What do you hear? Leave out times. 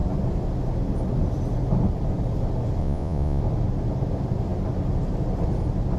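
Running noise heard inside an MTR East Rail Line R-train electric train moving at speed: a steady low rumble.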